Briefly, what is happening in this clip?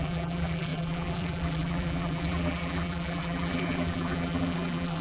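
Woodland Mills HM126 portable bandsaw mill running under power: its small gas engine runs at a steady high speed while the band blade cuts lengthwise through a used utility pole.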